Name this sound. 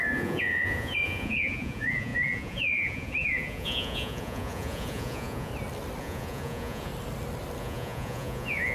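bird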